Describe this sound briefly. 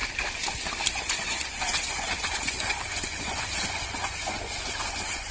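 Two bullocks pulling a wooden plough through a flooded paddy field, their hooves splashing and squelching in the mud in an irregular run of wet steps.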